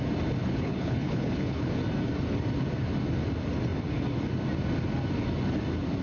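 Steady cabin noise inside a Boeing 757-200 descending on approach: its Rolls-Royce RB211 engines and the rush of air over the airframe, heard as an even, deep drone from a window seat over the wing.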